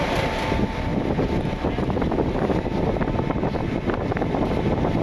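Loud, steady rumbling noise of wind and traffic on the camera microphone, with a faint steady high tone running through it.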